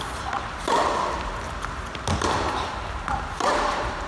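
Tennis rally on an indoor court: three loud, sharp racket strikes on the ball about a second and a half apart, with softer ball bounces between them, each ringing briefly in the hall.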